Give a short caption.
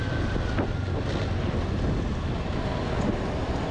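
Wind buffeting the microphone over the engine and road noise of a motorbike on the move, loud and steady.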